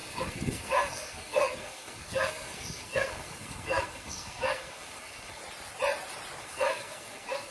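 A Doberman barking over and over in short, high barks, about one every three-quarters of a second. A low rumbling noise comes in near the end.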